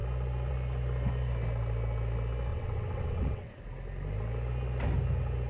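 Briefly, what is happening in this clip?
JCB 3DX backhoe loader's diesel engine running steadily.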